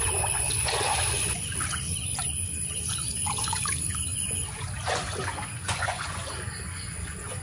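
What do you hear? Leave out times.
Pond water splashing and trickling as people wade chest-deep and pull clumps of water weeds from the walls: several separate splashes over a steady low rush of water.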